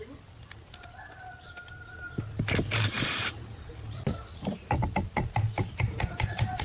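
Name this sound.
drill and hammer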